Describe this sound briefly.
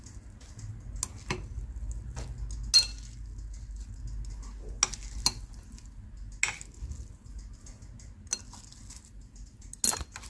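Utensils clinking and scraping against a bowl of instant fried noodles, in scattered sharp clinks.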